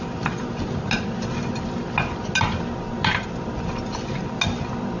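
Chopsticks tossing chopped chicken gizzard, liver and herbs on a tray, with about six light, irregular clicks as the sticks tap the tray.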